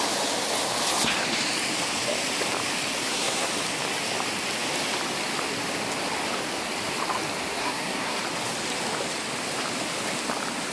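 Fast-flowing creek water rushing steadily over rapids, with a brief knock about a second in.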